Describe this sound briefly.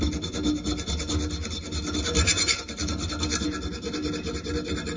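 Abrasive paper rubbed back and forth over a bare duralumin pencil-sharpener housing clamped in a vise, in quick continuous strokes, levelling the metal after the old paint has been stripped.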